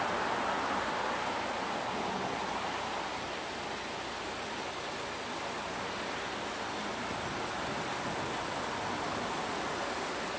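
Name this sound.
trolleybus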